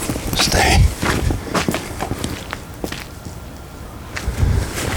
Skoczów, Poland - meet my walk 04
special recording by Wojciech Kucharczyk for the project with Carsten Stabenow for Art Meetings Festival, Kiev, 2015.
part 04/04.
zoom H2.
(this is where I live, this is where I walk)
(texts by me)